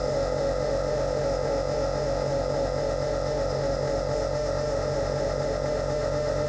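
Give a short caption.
Steady hum of a running electric machine, unchanging in pitch and level.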